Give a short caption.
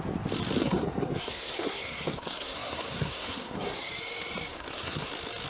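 Remote-control car's motor and gears whining in a series of throttle bursts, the pitch rising and falling with each burst.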